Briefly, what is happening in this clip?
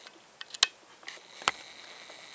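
Handheld camera being handled close up while it struggles to focus: a few scattered sharp clicks and taps, irregularly spaced, over a faint steady hiss.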